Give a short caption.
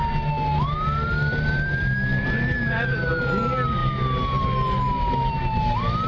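Toy police car siren wailing.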